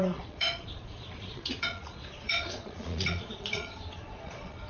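Metal spoons and forks clinking and scraping on plates during a meal: about six sharp, separate clinks, the loudest about halfway through.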